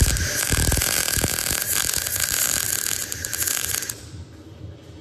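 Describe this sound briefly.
MIG welder laying a bead on thin car-body sheet steel.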